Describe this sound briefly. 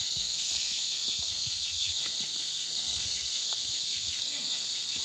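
Steady high-pitched drone of a forest insect chorus, with scattered faint knocks.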